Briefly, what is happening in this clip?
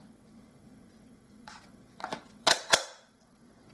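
Clicks and knocks of plastic as the battery pack of a cheap cordless one-handed mini chainsaw is handled and clicked into place.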